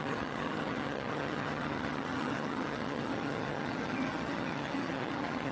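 Large Caterpillar 6015B hydraulic mining excavator's diesel engine running steadily as it digs and loads, a constant rumble with a low hum.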